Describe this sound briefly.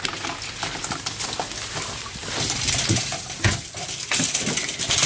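Rain falling and water splashing and dripping, with scattered taps and knocks.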